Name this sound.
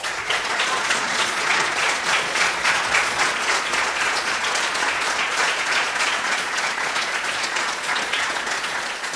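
applause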